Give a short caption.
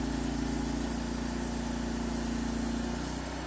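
Portable bandsaw sawmill's Honda gas engine running steadily at high speed while the band blade cuts through a log.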